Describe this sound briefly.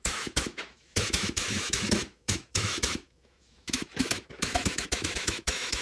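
Compressed-air paint spray gun hissing as it sprays 2K high-build primer, in many short bursts that start and stop abruptly.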